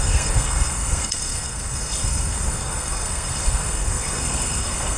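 Wind rumbling on the microphone of a body-worn camera, with one sharp click about a second in from the fishing tackle in hand.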